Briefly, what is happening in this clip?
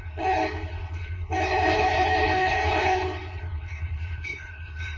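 CSX diesel locomotive's multi-chime air horn sounding several blasts in the long, long, short, long grade-crossing signal as the train approaches, over the steady low rumble of its diesel engine.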